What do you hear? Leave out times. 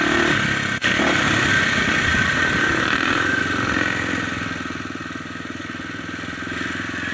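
Dirt bike engine under way on a trail, revving up and down with the throttle.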